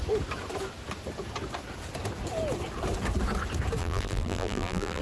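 Shepherd-husky mix puppies and dogs tussling over a rope toy on a wooden deck: short low vocal sounds from the dogs, with claws clicking and scuffing on the boards, busier in the second half.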